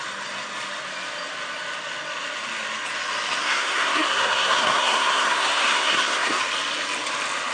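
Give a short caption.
Tri-ang or Lima model railway train of wagons running along the track: a steady rolling rattle of small wheels on the rails.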